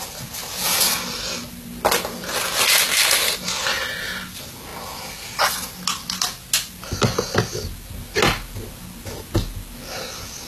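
Handling noise close to a phone's microphone: rustling and rubbing, then a scatter of sharp clicks and knocks, the loudest a single knock a little past two-thirds of the way through.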